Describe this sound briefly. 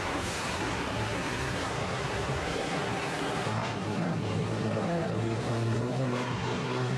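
Fire hose spraying water: a loud, steady rush.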